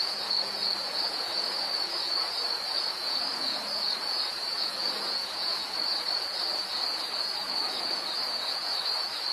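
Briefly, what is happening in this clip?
Chorus of insects in the pasture: a continuous high, even trill with a fine rapid pulse, holding steady throughout.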